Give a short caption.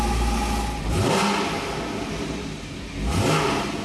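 Porsche Boxster GTS's 3.4-litre flat-six, just started, idling fast and steadily.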